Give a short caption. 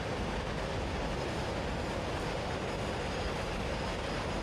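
WDG4 diesel locomotives of a freight train passing.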